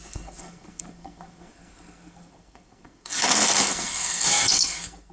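A few faint clicks, then about three seconds in a power drill with a 5/32-inch bit runs loudly for about two seconds and stops near the end, boring into polycarbonate sheet to enlarge a 3/32 pilot hole.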